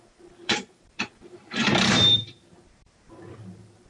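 Estic high-speed 30 N·m electric pistol nutrunner on a collaborative robot arm, running a bolt down during an automated fastening cycle: a click and a tick, then a short whirring burst of the tool with a brief high whine in it, over a faint steady hum.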